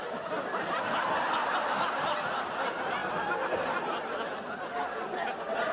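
Studio audience laughing, a continuous wave of laughter that dips slightly about midway and swells again near the end.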